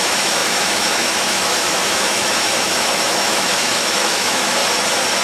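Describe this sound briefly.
Rotary bottle filler running at speed: a loud, steady hiss with a thin high whine on top.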